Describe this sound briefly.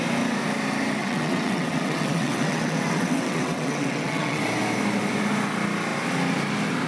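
Universal bullnose edging machine running steadily, its grinding-head motors humming under a continuous spray of coolant water.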